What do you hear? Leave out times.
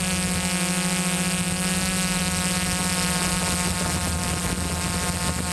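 DJI S800 EVO hexacopter's six electric motors and propellers buzzing in flight, heard through the camera mounted on the drone.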